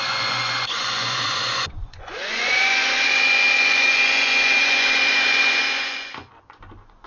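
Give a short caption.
Cordless drill running in two long runs.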